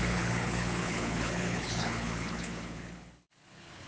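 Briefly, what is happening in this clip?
A Hino intercity bus's diesel engine running at the kerb amid passing road traffic and motorcycles.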